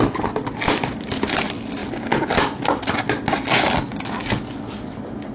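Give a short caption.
Hands opening a shrink-wrapped trading-card hobby box and handling its cardboard and foil-wrapped packs: plastic wrap crinkling and tearing, with rustles and clicks.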